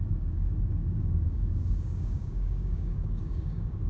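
Steady low rumble of a car driving on a wet road, heard from inside the cabin, with a faint brief hiss about halfway through.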